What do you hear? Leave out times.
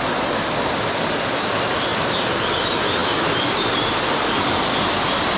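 Steady rushing of river water, getting slightly louder as it goes on.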